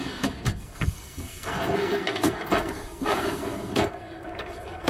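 Wooden drawer on newly fitted ball-bearing drawer slides being pulled open and pushed shut, with a rolling slide noise in the middle and several sharp knocks as it meets its stops, the loudest two near the end.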